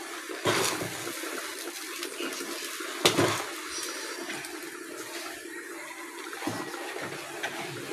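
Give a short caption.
Clatter of utensils on a metal cooking pot.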